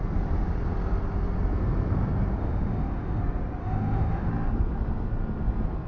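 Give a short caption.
Motorcycle on the move: the engine runs under a steady rush of wind and road noise, with traffic around.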